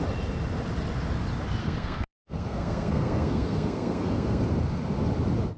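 Wind buffeting the microphone: a steady rush of noise, heaviest in the low end, broken by a brief dead gap a little over two seconds in and stopping abruptly near the end.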